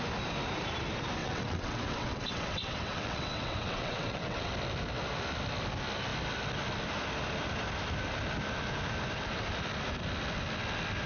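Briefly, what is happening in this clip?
Loud, steady road noise from riding on a motorbike in traffic: the bike's engine, wind on the microphone and the surrounding cars and auto-rickshaws, blended into one continuous rush.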